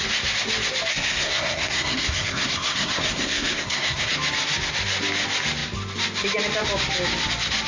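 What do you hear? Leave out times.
Triddi, small semolina-and-egg pasta pellets, being shaken in a round wooden-rimmed sieve.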